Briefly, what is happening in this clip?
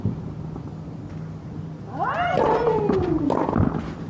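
A tennis rally on a clay court.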